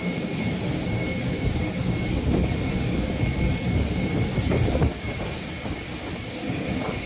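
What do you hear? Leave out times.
Jet airliner engines running on a flooded apron: a steady high whine over a heavy low rumble.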